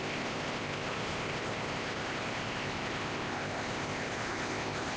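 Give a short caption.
Rushing water from a river or waterfall.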